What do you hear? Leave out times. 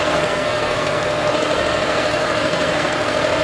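John Deere 5045E tractor's diesel engine running.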